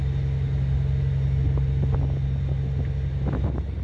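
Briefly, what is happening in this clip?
Car ferry's engine running steadily while underway, a low drone with a hum that wavers in strength.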